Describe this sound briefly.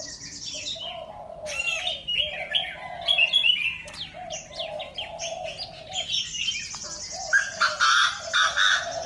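Caged songbirds calling.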